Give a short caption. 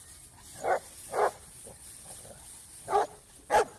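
Dogs barking over and over in short, sharp single barks during rough play.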